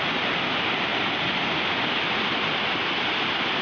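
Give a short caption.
Sea waves washing in over shallow water at the shore.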